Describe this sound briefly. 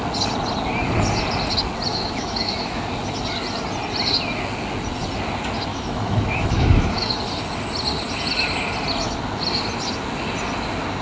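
Small songbirds chirping over and over, short high notes repeating irregularly against a steady outdoor background hiss.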